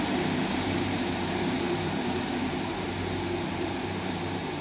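Class 150 Sprinter diesel multiple unit's underfloor diesel engines running with a steady note as the train pulls away from the platform, slowly fading.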